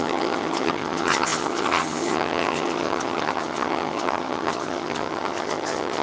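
Model train running steadily along its track: a continuous rumble of wheels and motor with frequent small clicks as the wheels roll over the rails.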